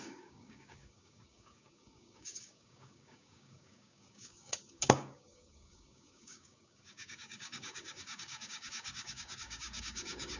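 Micador ColouRush coloured pencil shading back and forth on paper, a quick, even scratching of about six strokes a second that starts about six and a half seconds in. Two sharp clicks come a little before it, about four and a half seconds in.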